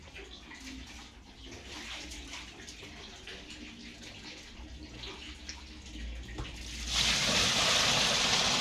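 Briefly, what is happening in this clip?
Water being poured by hand into the wash tub of a twin-tub washing machine, over the clothes, to fill it for the wash. Quieter trickling and small knocks come first.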